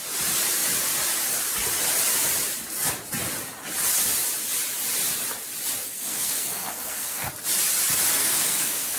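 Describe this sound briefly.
Dry straw rustling and crunching in repeated swells as it is pulled loose from a round bale.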